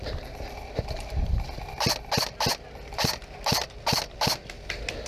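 Airsoft rifle firing seven single shots in quick succession, about three a second, starting about one and a half seconds in.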